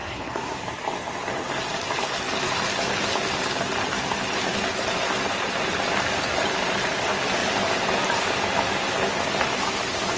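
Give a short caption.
Wheat-flour dough discs deep-frying in hot oil in an aluminium pan.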